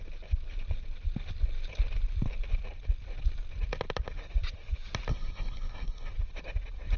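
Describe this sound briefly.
Mountain bike being ridden over a rough dirt trail: tyres rolling on the ground with frequent sharp clatters and knocks from the bike over bumps, under a heavy rumble of wind on the microphone.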